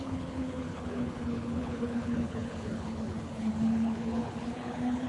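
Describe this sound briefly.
Model steam launch's small steam engine running: a steady hum that sinks slowly in pitch, over a hiss.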